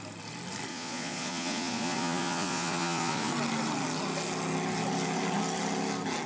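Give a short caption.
Demolition derby car engines revving up and falling back again and again over a steady din of crowd noise.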